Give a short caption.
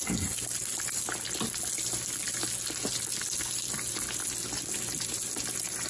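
Calzones deep-frying in hot canola oil in a stainless steel pan: a steady crackling sizzle.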